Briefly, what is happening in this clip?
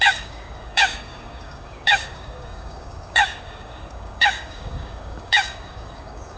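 A bird calling over and over.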